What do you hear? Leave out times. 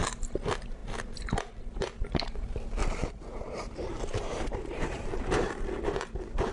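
Crunching and chewing of compacted shaved ice coated in passion fruit pulp: a run of sharp, crackly crunches.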